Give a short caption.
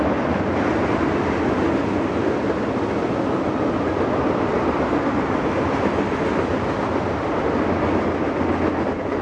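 Oil train tank cars rolling past at track side.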